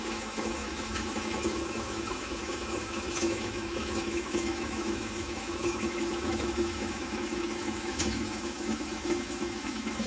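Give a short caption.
Kitchen faucet running water into a cooking pot, filling it to about half full.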